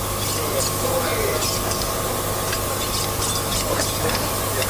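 Low steady background hum with a few faint, light clicks of steel sheep-shear blades being handled and set by hand.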